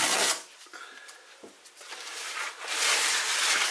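Cardboard book mailer being torn open by its tear strip: a short, loud rip at the start, then cardboard rubbing and scraping that grows louder from about halfway through.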